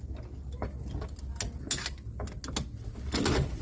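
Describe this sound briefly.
Metal clicks and clunks from a cutlass bearing press tool being handled on a propeller shaft strut.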